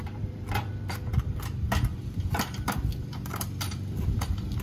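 Irregular light metallic clicks and taps as a licence plate, with its bolts and washers, is fitted against a boat trailer's plate bracket. A steady low hum runs underneath.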